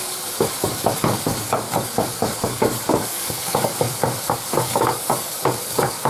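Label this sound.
knife chopping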